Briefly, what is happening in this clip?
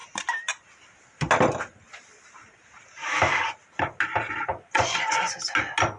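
A long metal spoon stirring thick red chili seasoning sauce in a small ceramic bowl, clinking and scraping against the bowl in irregular strokes, with a few sharper knocks of utensils and a jar on a wooden cutting board.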